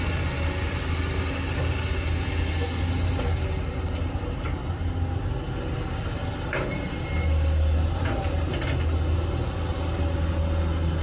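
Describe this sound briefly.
Hitachi Zaxis 200 hydraulic excavator's diesel engine running with a steady low rumble while it digs in river mud.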